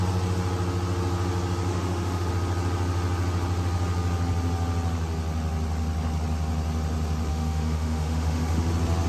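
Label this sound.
airboat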